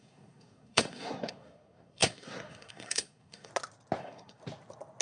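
Two shotgun shots from an old Miroku over-and-under, about a second apart, the second louder, each with a short echo. Then come several sharp clicks and clacks as the gun is broken open, the spent cases come out and it is reloaded.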